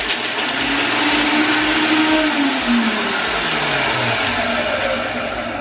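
Countertop blender running on low speed, grinding almonds into small chunks. It starts abruptly and runs steadily, with a tone that drops in pitch about two and a half seconds in.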